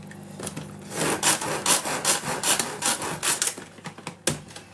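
Tupperware SuperSonic Chopper's pull cord being yanked over and over, a rasping whirr about three times a second, as its blades chop beetroot and chickpeas for hummus. The pulls pause briefly near the end, then start again after a click.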